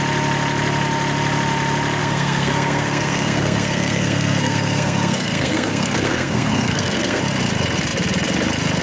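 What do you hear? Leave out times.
1993 Kubota B7100 tractor's three-cylinder diesel engine running on a blend of used frying oil, kerosene and gasoline, heard close to its exhaust muffler. It runs steadily, with stretches where the engine note wavers up and down.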